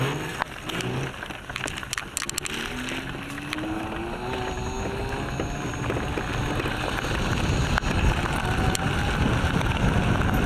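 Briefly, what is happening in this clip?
Electric scooter pulling away.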